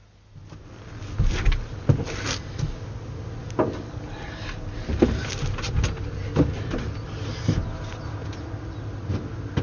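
Scattered knocks and footsteps on a narrowboat's rear deck and back doors as someone moves in and out of the doorway, over a steady low hum. The first knocks come about a second in.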